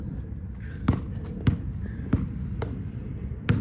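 A basketball being dribbled on an asphalt driveway: about five bounces at an uneven pace, starting about a second in.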